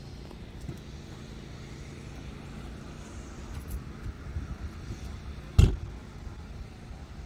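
A police SUV's driver door shutting with one loud clunk near the end, over a steady low vehicle hum and outdoor background.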